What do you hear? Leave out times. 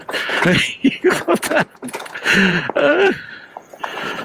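A rider's wordless grunts and exclamations over the rattling clatter of an Engwe Engine Pro folding fat-tire e-bike jolting across a rock garden.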